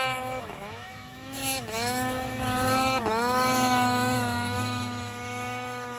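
Ski-Doo 850 Turbo snowmobile's two-stroke engine breathing through an RPM chambered titanium muffler, revving while riding. The engine note dips and climbs back three times, then holds steady and fades near the end.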